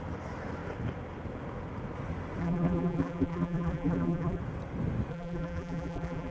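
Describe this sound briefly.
Wind buffeting the microphone of a moving motorcycle, with engine and road noise underneath. The low rumble swells and eases in uneven gusts.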